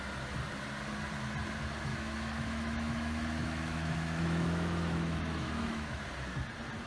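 Car engine running, its note swelling to a peak about four and a half seconds in and then falling away.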